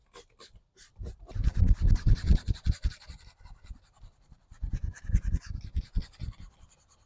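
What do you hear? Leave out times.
A detailing brush and a microfiber towel working on a car's interior plastic trim.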